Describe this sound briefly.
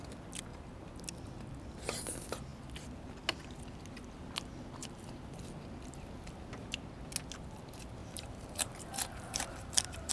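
Close-up mouth sounds of a person chewing and biting into pork ribs and raw vegetables, with irregular crisp crunches and wet clicks scattered throughout.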